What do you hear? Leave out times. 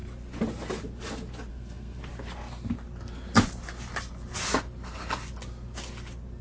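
Hands opening a Panini Origins football card box: tearing into the box and its wrapper and handling foil-wrapped card packs, a long run of scattered taps, rustles and crinkles over a low steady hum.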